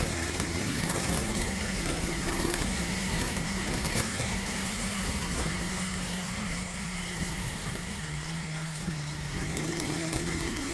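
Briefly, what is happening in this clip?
Motorcycle engine running under load on an uphill climb.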